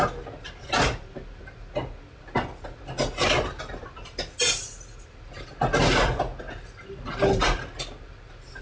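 Kitchen handling noises: irregular sharp knocks and clicks, with a few longer rustling or scraping bursts about three and a half, six and seven and a half seconds in.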